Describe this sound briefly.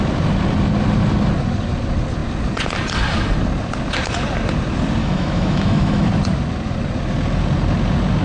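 Four-wheel-drive vehicle's engine running steadily in low gear, a continuous low rumble with scattered clicks and rattles and a few short hissy bursts.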